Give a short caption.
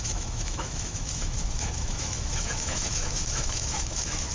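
German shorthaired pointer puppy and adult dog playing, with small dog noises.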